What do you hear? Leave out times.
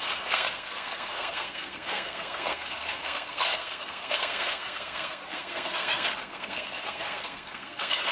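Moving train heard from a carriage window.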